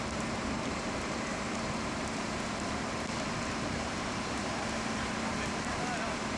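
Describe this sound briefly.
Steady hum of a fire engine running beside burning straw, over a constant hiss with faint crackles from the fire. Distant voices come and go faintly.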